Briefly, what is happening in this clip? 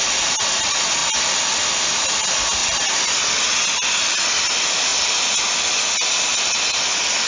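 Wood-fired rocket-stove steam boiler running, with a steady, loud hiss of escaping steam.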